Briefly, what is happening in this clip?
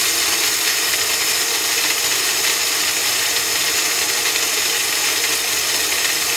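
Magic Bullet personal blender grinding whole coffee beans.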